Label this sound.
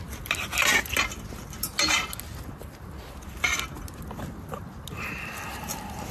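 frying food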